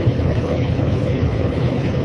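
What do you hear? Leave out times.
A Pindad hydraulic excavator's diesel engine running steadily with a deep low hum as it digs, heard from inside the cab.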